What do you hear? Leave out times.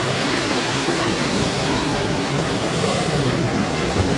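Ocean surf breaking and washing up a sand beach: a steady rushing of waves.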